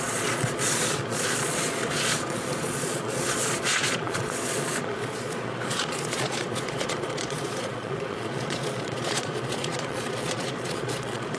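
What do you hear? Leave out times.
Soft paper and coffee-filter rustling as hands press down a glued paper strip and handle the envelope.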